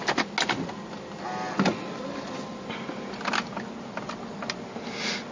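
BMW E36 328i ignition key clicking as it is turned, with a short electric whirr about one and a half seconds in as the ignition comes on. Scattered clicks follow as the on-board computer buttons are pressed, with the engine not yet running.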